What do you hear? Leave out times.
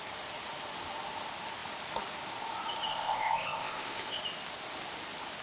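Outdoor summer ambience: insects keep up a steady high-pitched drone.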